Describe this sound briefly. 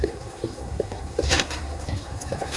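A dog lapping water from a stainless steel bowl.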